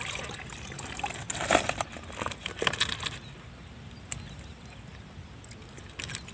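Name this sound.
water splashing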